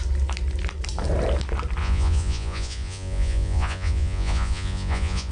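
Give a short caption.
Steady crackling and popping over a constant low rumble.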